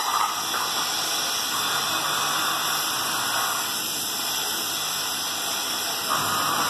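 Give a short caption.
Gas welding torch flame hissing steadily as it heats the seam of a brass lota being joined.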